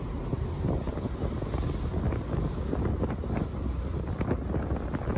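Wind buffeting the microphone on the open deck of a fishing boat under way, in irregular gusts over the low, steady rumble of the boat's engine.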